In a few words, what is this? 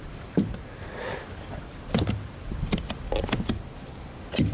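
fishing tackle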